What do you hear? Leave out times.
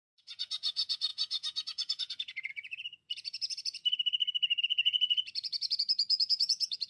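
Cucak ijo (green leafbird) singing.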